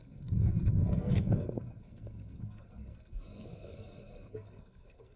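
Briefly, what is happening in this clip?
Scuba diver breathing through a regulator underwater: five long rumbling bursts of exhaled bubbles, with fainter inhalation hisses between them.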